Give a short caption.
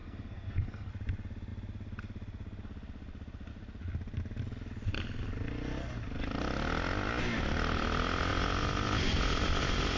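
Off-road motorcycle engine running on a trail ride, its pitch rising and falling with the throttle.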